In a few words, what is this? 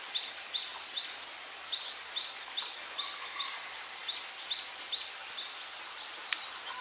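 animal chirp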